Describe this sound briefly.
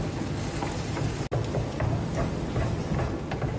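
Smoked duck and rice frying in a nonstick pan, sizzling as a wooden spatula stirs and scrapes.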